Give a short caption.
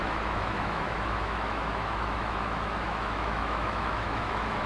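Electric fan running steadily: an even, airy rush of moving air with a constant low motor hum underneath.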